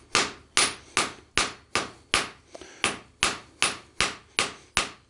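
Hand hammer striking red-hot steel on the horn of an anvil, drawing the bar out to a taper: a steady run of blows about two and a half a second, one lighter blow near the middle.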